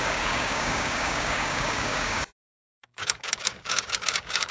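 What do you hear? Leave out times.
Steady rain falling on paving, an even hiss that shifts in tone a few times where the footage cuts.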